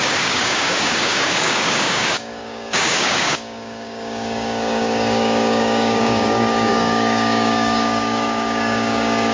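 A loud hiss of air blown across the work surface to clear sanding dust, cut off briefly and then a shorter second blast about two and a half seconds in. Then a Dremel rotary tool with a sanding drum spins up and runs at a steady whine, grinding down cured epoxy to open a trapped air bubble.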